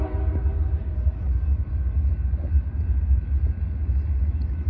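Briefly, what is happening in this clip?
Air horn of an approaching Union Pacific diesel freight locomotive heard at a distance.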